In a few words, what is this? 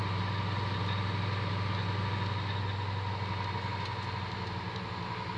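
bus engine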